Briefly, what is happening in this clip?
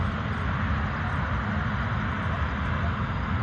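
Jet engines of a row of parked jets running on the runway, a steady rushing noise, with an uneven low rumble under it.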